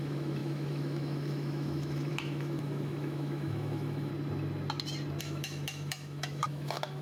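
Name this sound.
kitchenware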